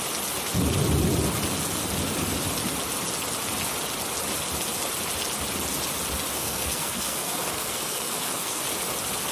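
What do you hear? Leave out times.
Heavy rain falling steadily.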